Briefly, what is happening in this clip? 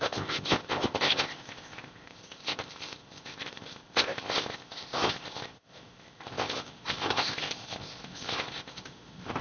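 Paper being handled: an album's folded poster and the pages of its photobook rustling and crinkling as they are moved and turned, in many short, irregular rustles.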